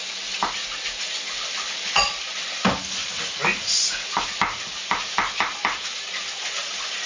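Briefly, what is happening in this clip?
Mince frying in a frying pan with a steady sizzle.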